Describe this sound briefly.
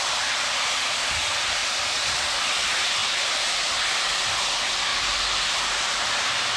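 Chicken pieces sizzling in hot oil and caramelized brown sugar in a pot, a steady hiss as the meat browns.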